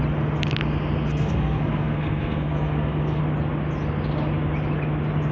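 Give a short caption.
Steady outdoor city noise built on a constant low machine hum.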